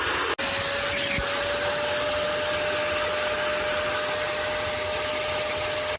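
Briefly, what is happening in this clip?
Suction motor of a handheld wet-and-dry sofa and carpet washer running steadily, a rushing noise with a steady whine.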